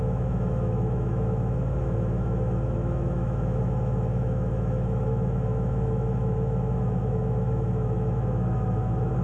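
Compact tractor engine running steadily under way, holding an even pitch with no revving.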